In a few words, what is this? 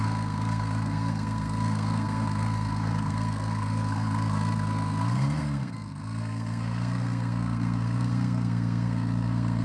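car engine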